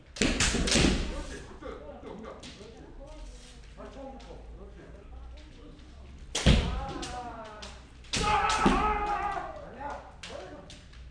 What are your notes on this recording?
검도관_with bamboo swords_Kendo Dojo